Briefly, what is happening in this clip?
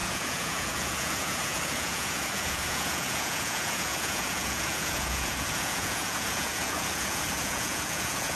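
Steady rushing of a small creek's running water, with the pickup truck's engine running low and faint underneath.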